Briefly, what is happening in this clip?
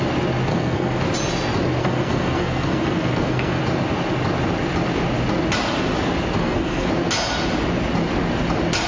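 Massey power hammer running with a steady mechanical hum, striking a large red-hot steel bar with sharp blows at uneven intervals, about a dozen in all.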